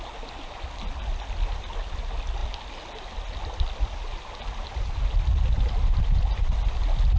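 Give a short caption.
Steady rush of flowing river water.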